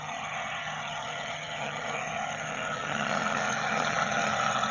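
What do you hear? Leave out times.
Backpack motorized mist blower's small two-stroke engine running steadily while blowing granular fertilizer out through its hose.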